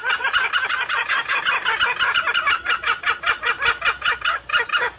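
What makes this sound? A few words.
junglefowl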